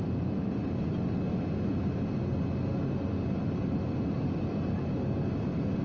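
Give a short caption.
Seaplane's propeller engine in flight, heard from inside the cabin: a loud, steady drone with a deep rumble and a faint high whine, unchanging throughout.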